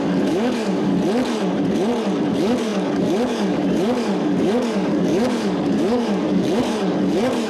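Porsche 917's air-cooled flat-12 engine being blipped at a standstill, again and again about twice a second, its pitch climbing quickly with each blip and falling back.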